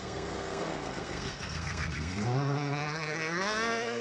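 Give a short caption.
Toyota GR Yaris Rally1 car's turbocharged engine revving hard on gravel, the pitch repeatedly climbing and dropping with gear changes and lifts over several passes, with gravel spraying from the tyres.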